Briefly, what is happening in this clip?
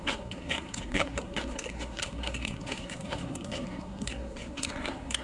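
Close-miked eating: a person biting and chewing food, with many quick, irregular wet mouth clicks and crunches.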